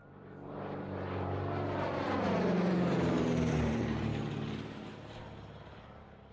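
Propeller airplane flying past: the engine drone swells up, peaks about two and a half seconds in, then fades away as its pitch drops.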